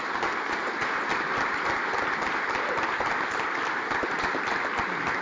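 Audience applause, many people clapping steadily at the end of a talk.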